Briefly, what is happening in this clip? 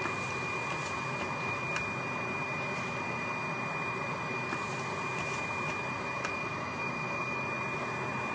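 Regenerative ring blower running steadily with a constant whine, supplying suction through a hose to the head of a semi-automatic flat-bottle labeling machine.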